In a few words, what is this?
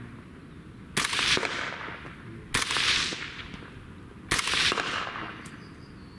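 rifle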